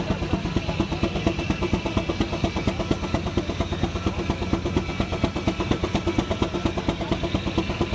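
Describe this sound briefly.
Case steam traction engine under belt load driving a portable sawmill, its exhaust beating fast and evenly.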